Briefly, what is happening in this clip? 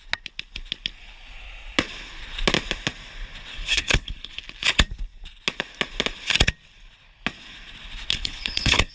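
Aerial fireworks going off at close range from the mortar racks at the firing position.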